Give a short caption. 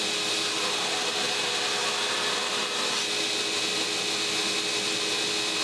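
Belt grinder running steadily while a hardened, tempered pattern-welded steel blade is ground against the abrasive belt.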